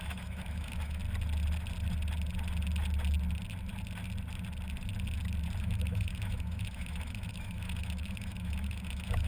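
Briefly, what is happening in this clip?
Mazda MX-5 Miata's four-cylinder engine running while driving with the top down, with road noise and a steady low rumble in the open cockpit.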